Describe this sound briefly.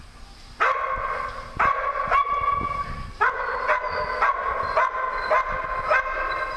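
Small dogs barking and yipping in quick, repeated strings, with short pauses between runs.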